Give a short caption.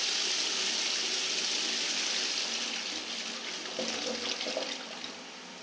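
1980s Royal Doulton Ashton toilet flushed by its push button: a click.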